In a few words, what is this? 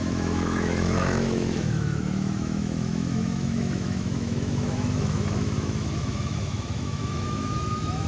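vehicle engine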